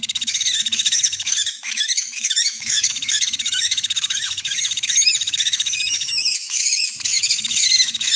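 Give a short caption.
Lure recording of Sunda pygmy woodpecker calls: a dense, unbroken run of rapid, high chirping and trilling, played continuously.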